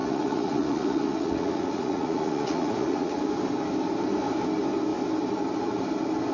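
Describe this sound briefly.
Homemade propane forge's pipe venturi burners roaring steadily at full fire with the forge at working heat.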